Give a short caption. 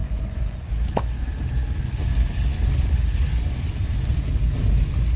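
Kei van driving slowly over a gravel track.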